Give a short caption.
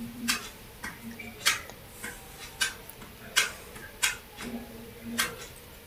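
A spatula clicking and tapping faintly against a non-stick frying pan as pieces of raw banana are turned over. The clicks are sharp and unevenly spaced, about eight or nine in all.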